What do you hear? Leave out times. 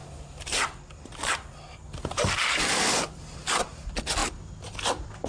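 Hand trowel scraping across wet cement-based concrete overlay, spreading and smoothing it in repeated short strokes, with a push broom being dragged over the fresh surface alongside.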